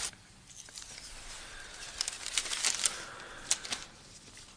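Soft paper rustling and crinkling as a folded paper note is opened by hand, with a few short crackles around the middle.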